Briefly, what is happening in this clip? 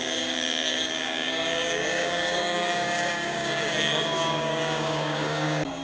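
Radio-controlled model airplane engines droning steadily overhead, their pitch drifting slowly as the planes fly.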